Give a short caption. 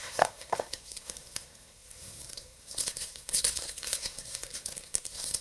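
Foil wrapper of a 2017 Panini Origins football card pack being torn open and crinkled by hand.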